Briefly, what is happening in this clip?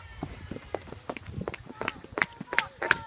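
Quick footsteps of people running across grass, with low rumble on the microphone and faint voices behind.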